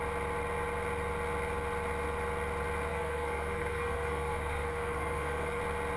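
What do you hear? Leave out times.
Ultralight aircraft's engine and propeller droning steadily in cruise flight, one unchanging pitch, with a rush of air over the wing-mounted camera.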